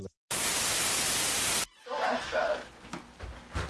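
A burst of static hiss, about a second and a half long, that cuts in and off abruptly between two short drop-outs of dead silence. After it come faint voices and a few light clicks.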